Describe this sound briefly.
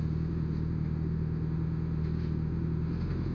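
Motorcycle engine running at low, steady revs as the bike rolls slowly, heard up close from the rider's own bike.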